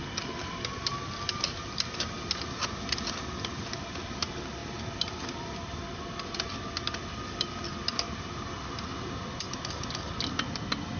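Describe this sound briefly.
Coal-fired live steam locomotive being fired up: sharp metal clinks of fire tools at the open firebox.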